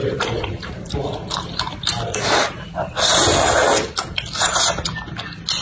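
A person slurping noodles in broth, several breathy slurps between chewing, the longest lasting most of a second a little after three seconds in.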